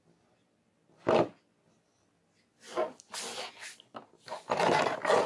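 A plastic blister pack on a cardboard backing being handled on a wooden table: a single thump about a second in, then crinkling and rubbing of the plastic and card as it is turned over, loudest near the end with a few knocks against the table.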